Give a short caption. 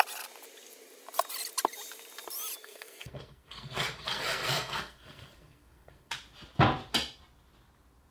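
Cordless drill-driver fastening plywood wall panels: a dense run of short clicks and knocks.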